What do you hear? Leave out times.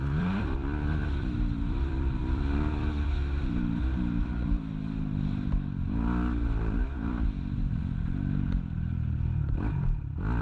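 Yamaha YZ250F motocross bike's single-cylinder four-stroke engine heard from on board, its pitch climbing and dropping again and again as the rider accelerates and backs off around a dirt track.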